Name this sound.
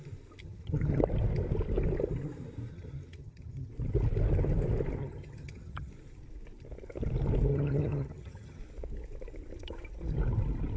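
scuba bubbles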